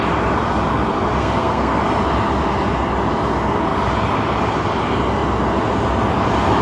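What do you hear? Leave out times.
Steady jet aircraft noise on the ramp.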